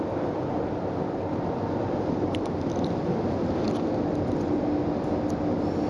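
Passenger boat's engine running with a steady loud drone, heard from on board; a steadier hum comes up about three and a half seconds in.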